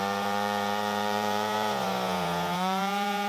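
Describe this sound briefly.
Two-stroke chainsaw cutting through a thick tree trunk, its engine pitch dipping again and again under load.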